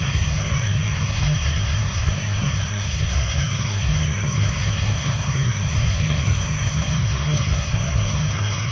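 Steady low machine hum, even and unchanging, with a faint hiss over it.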